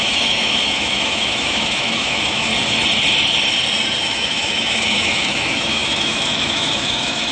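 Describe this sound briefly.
A heavy CNC lathe turning a stainless steel roll.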